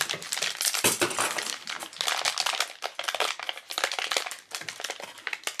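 A clear plastic bag being handled and crinkled by hand while a small collectible figure is unpacked: a dense, irregular run of small crackles and clicks.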